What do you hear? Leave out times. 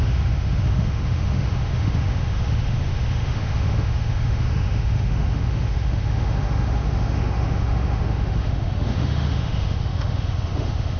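Harley-Davidson air-cooled V-twin engine running under way, its low note shifting up and down a few times with the throttle and gears.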